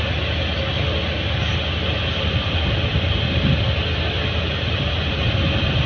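Maspion F-18 DC desk fan running on speed 2 as its head oscillates, a steady whirr and rush of air from the blades with low gusty rumbles now and then. On this setting the airflow is not very strong.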